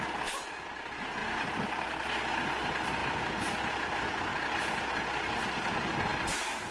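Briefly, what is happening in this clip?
2005 Peterbilt 320 front-loader garbage truck with an Amrep body.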